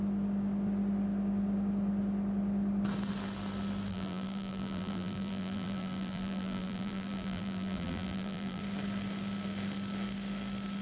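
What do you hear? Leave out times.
Hobart 210 MVP MIG welder running solid wire on a steel frame.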